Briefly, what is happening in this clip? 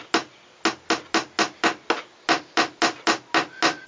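Small hammer tapping a thin nail through a glued wooden disc foot into a wooden board.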